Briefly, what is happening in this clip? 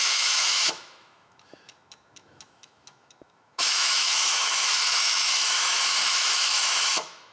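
A compressed-air nozzle blowing into the hydraulic passage of a Honda e-Drive transaxle's multi-plate overdrive clutch, applying the clutch as oil pressure would. It comes as two loud, steady hissing blasts.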